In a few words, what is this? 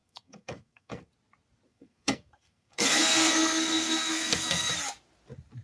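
cordless drill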